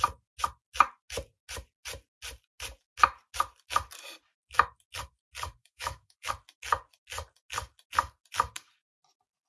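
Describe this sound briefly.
Kitchen knife slicing green onion on a wooden cutting board.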